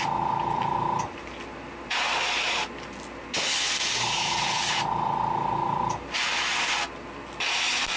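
Iwata HP-CS airbrush spraying orange paint onto a lure, hissing in five short bursts as the trigger is pulled and released, with a steady whine under the longer bursts.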